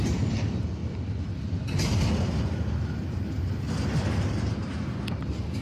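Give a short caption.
Double-stack intermodal container train rolling past at speed close by: a steady rumble of steel wheels on rail.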